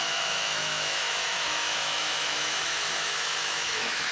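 Corded electric jigsaw running steadily as it saws through a sheet of polystyrene foam, a continuous motor whine with blade noise; near the end the pitch drops as the saw slows down.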